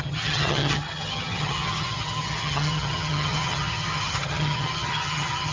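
Remote-control model tractor's small electric drive motor and gearbox whirring steadily as it drives and rears up on its rear wheels, with a sharp click about half a second in.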